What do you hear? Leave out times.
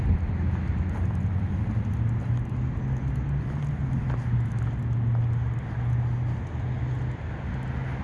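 A low vehicle engine hum over steady outdoor rumble.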